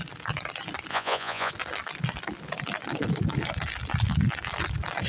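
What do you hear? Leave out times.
Footsteps on wet, muddy ground, a scatter of small squelches and clicks, with a few low rumbles on the microphone.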